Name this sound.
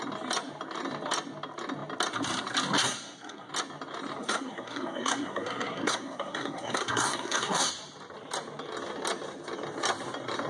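hit-miss engine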